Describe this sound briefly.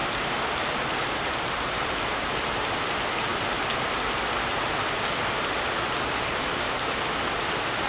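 Heavy rain falling steadily, a continuous hiss.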